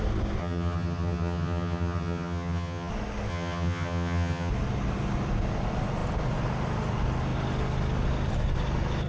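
A motor running steadily, with a low hum that shifts about three and a half seconds in.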